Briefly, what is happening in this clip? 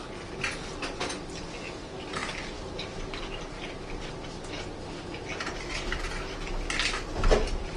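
Plastic fork scraping and tapping in a disposable bowl while food is picked out, in short irregular clicks and scrapes.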